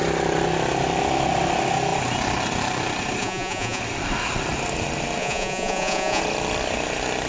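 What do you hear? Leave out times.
Road traffic with vehicle engines running, mixed with wind and road rumble from a bicycle being ridden.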